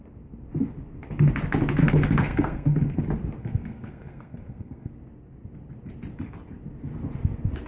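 A small dog's claws and paws tapping and scrabbling on a wooden floor and rug as it dashes about doing zoomies: a quick run of clicks about a half to two and a half seconds in, then scattered taps, with a few more near the end.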